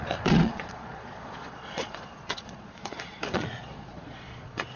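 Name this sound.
car door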